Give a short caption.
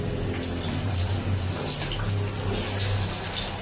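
Lamb chops sizzling and crackling in hot oil in a nonstick frying pan, with many small spatter pops, over a steady low hum.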